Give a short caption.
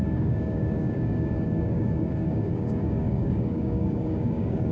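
Airliner jet engines and rushing air heard from inside the passenger cabin during the climb after takeoff: a loud, steady roar with a constant hum of several tones through it.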